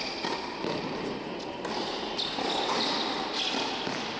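Tennis ball struck by rackets and bouncing on a hard indoor court during a rally: a string of sharp, irregularly spaced pops that echo in the large hall.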